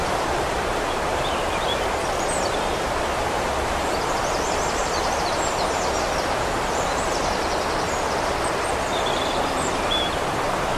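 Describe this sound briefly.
A steady rush of flowing river water, with small birds chirping and trilling now and then over it.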